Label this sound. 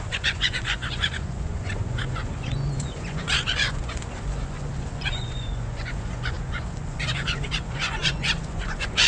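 gull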